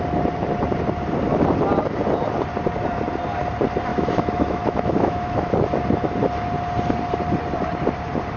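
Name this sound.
boat engine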